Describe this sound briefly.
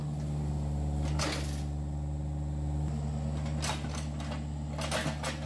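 Yanmar mini excavator's diesel engine running steadily while it digs, with irregular sharp knocks and clanks from the bucket and arm working the soil.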